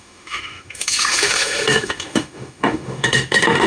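Coffee dye solution poured into a glass jar, then a metal spoon stirring it and clinking repeatedly against the glass.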